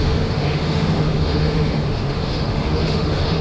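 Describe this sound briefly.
Inside the upper deck of a moving Volvo ALX400 double-decker bus: a steady diesel engine drone and road noise.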